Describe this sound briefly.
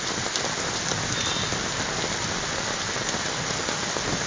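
Heavy rain falling steadily on a paved road and other hard surfaces: an even hiss with the patter of drops.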